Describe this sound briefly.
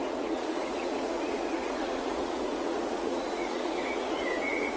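Steady outdoor background hush.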